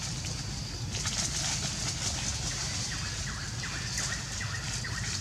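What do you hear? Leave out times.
Forest ambience: a steady high hiss over a low rumble.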